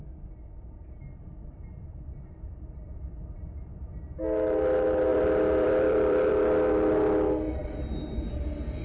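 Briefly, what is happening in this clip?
CSX freight locomotive's multi-chime air horn blowing for a grade crossing.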